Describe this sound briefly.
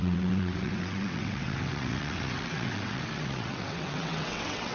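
Street traffic on rain-wet asphalt: tyres hissing past.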